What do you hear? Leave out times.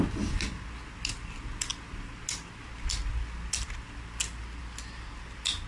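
Close-up chewing and crunching of crispy deep-fried whole small birds, skin and small bones cracking between the teeth in irregular sharp crunches, with the fried birds torn apart by hand.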